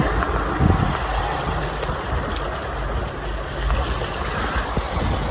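Water of a frozen waterfall running steadily under its icicles and ice crust, a continuous even rush.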